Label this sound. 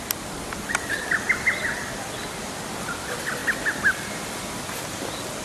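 bird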